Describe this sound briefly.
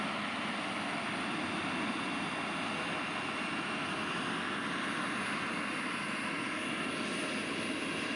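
PHT-3 model turbine of a large Hughes 500 scale RC helicopter running with a steady high whine.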